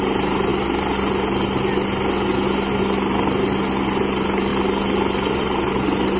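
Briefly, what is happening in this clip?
Helicopter running on a helipad, its turbines and rotor making a steady hum under a broad rushing noise.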